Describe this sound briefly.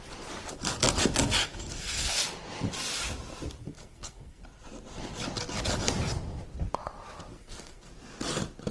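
Scissors scraping and cutting along the packing tape of a cardboard box, with cardboard rubbing and tearing as the flaps are worked open.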